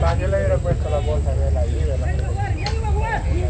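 Indistinct men's voices talking and calling out across an open football pitch, over a steady low rumble, with two brief clicks.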